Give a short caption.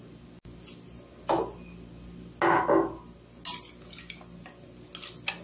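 Dishes knocking as ramyeon is served from a stainless steel pot into ceramic bowls with wooden chopsticks: a few separate clinks and knocks.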